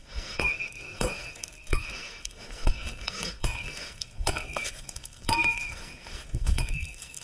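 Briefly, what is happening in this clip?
A metal digging tool striking stony ground over and over.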